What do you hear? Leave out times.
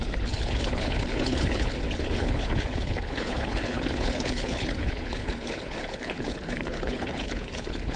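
Mountain bike ridden downhill over a gravel and dirt trail.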